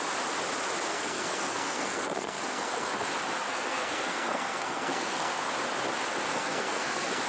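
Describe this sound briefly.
Wind rushing over the microphone of a camera held out of the window of a slowly moving car: a loud, steady noise.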